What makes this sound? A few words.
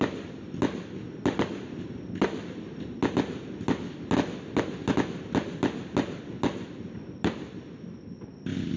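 fireworks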